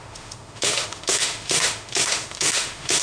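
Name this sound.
paintball gun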